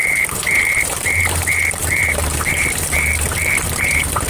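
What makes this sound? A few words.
mole cricket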